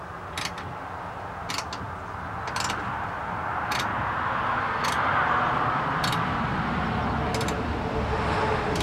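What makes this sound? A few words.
ratchet wrench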